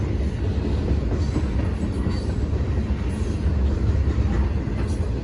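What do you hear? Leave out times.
Freight train of covered hopper cars and tank cars rolling past close by: a steady low rumble of steel wheels on rail, with scattered clicks and knocks.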